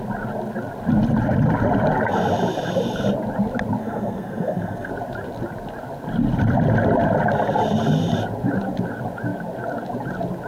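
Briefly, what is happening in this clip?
Scuba diver breathing through a regulator underwater: about five breaths, each ending in a surge of bubbling exhaust, with a short regulator hiss between them. A steady faint hum runs underneath.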